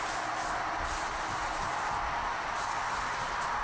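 Steady hiss of room noise, even throughout, with no distinct knocks or strokes standing out.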